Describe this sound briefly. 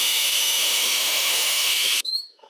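Power drilling in short takes.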